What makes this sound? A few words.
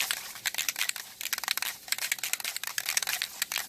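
aerosol can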